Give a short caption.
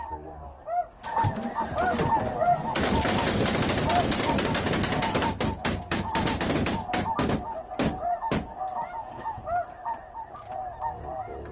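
A large flock of snow geese calling, a dense chorus of honks that runs on throughout.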